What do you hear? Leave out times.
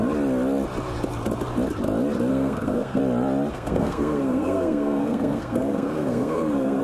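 Husqvarna TE250 two-stroke dirt bike engine revving hard and backing off over and over.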